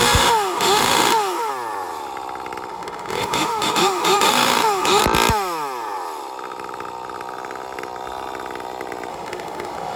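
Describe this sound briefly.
Ported Echo 2511T top-handle two-stroke chainsaw revved off the wood: a quick blip.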